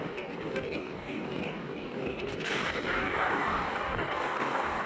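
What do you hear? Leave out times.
Large pneumatic mountainboard tyres rolling. First they run over gritty asphalt with a low rumble and a few clicks.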